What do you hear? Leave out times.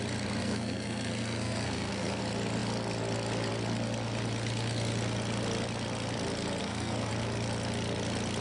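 Velocity XL's piston engine running at low power, driving a new three-bladed carbon-fiber Aero Composites pusher propeller as the aircraft taxis.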